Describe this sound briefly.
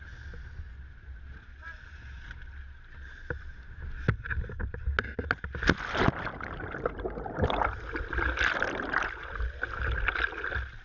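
Choppy sea water slapping and splashing around an action camera held at the surface, over a steady low rumble and a constant thin whine.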